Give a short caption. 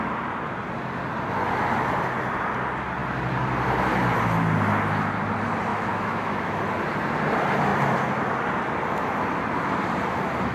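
Road traffic crossing the Mid Hudson Bridge: a steady rush of passing cars.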